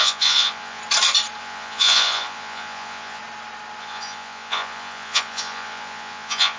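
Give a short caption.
Tie-down chain and hooks clinking and rattling against the steel flatbed deck of a tow truck as a car is secured.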